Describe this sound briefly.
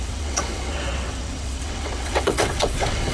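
Scattered clicks.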